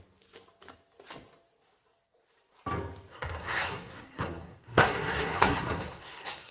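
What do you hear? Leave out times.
Metal-cutting cold saw working a mitre cut in steel.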